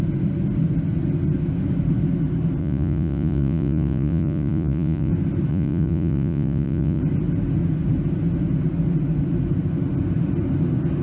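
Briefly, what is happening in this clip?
Steady cabin noise of a Boeing 737-600 climbing after takeoff: the low drone of its CFM56-7B turbofans and the rush of air on the fuselage, heard from inside the cabin, with a few faint steady tones over the deep rumble.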